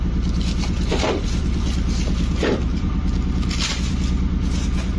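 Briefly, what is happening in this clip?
Bubble-wrap packaging rustling and crinkling in a handful of short bursts as it is handled, over a steady low hum.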